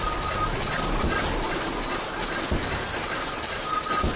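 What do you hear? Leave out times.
Ice cracking.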